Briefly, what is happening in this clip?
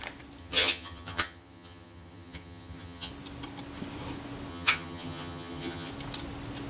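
Light scattered metallic clicks and taps of a small screwdriver backing screws out of a Rolleiflex Automat TLR's metal front plate, with the tiny screws and tool being set down.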